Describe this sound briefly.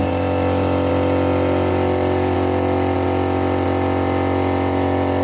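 Pneumatic upholstery staple gun firing staples in quick, irregular snaps.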